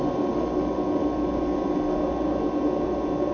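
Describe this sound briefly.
Tatra T5C5 tram's bogies squealing as it rounds the turning loop: a steady ringing squeal of several held tones from the wheels on the curved track.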